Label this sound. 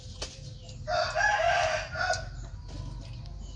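rooster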